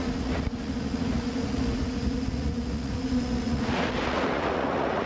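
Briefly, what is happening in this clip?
TBS Discovery quadcopter's motors and propellers humming steadily in flight, picked up by the onboard camera.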